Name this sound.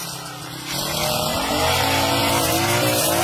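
brush cutter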